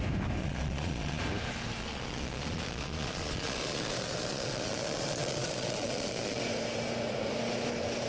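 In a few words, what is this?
SUV engine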